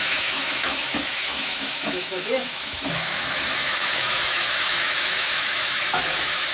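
Onions and tomatoes sizzling steadily in hot oil in a black kadhai, stirred with a steel ladle that gives a few light knocks against the pan. About four seconds in, boiled pork pieces are tipped in and the frying carries on.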